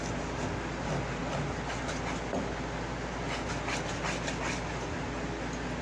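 Cleaver slicing raw pork on a plastic cutting board: one sharp knock of the blade on the board about two and a half seconds in, then a quick run of lighter clacks about a second later, over a steady background noise.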